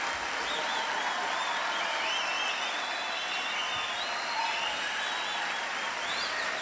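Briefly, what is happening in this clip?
Large concert audience applauding steadily, with scattered cheers over the clapping.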